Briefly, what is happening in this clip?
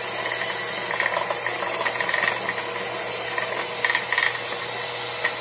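An antique electric wire wheel running and brushing a metal wheel rim clean: a steady motor hum under a harsh, continuous scraping.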